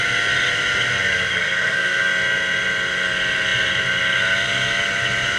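Snowmobile engine running steadily under way, with the hiss of track and wind over it. Its pitch dips slightly about one and a half seconds in and climbs back near the end.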